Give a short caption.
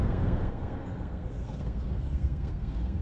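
Road noise inside a moving vehicle's cabin at speed.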